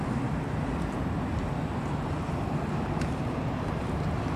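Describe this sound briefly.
Steady low rumble of city traffic carrying across the river.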